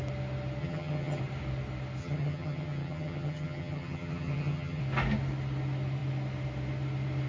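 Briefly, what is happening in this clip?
Diesel engine of a Link-Belt 250X3 material handler running steadily, heard from inside the operator's cab as a constant low hum.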